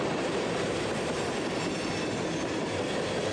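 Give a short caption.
A freight train of empty ethanol tank cars rolling steadily past: a loud, continuous rumble and rattle of steel wheels on the rails.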